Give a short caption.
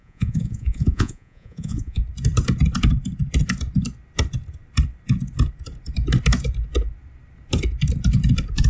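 Typing on a computer keyboard.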